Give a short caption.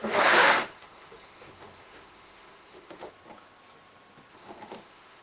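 Small handling sounds on a workbench.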